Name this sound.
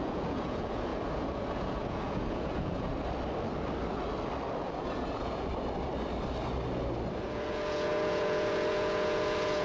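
steam whistle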